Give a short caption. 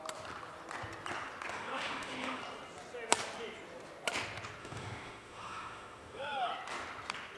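Badminton rally.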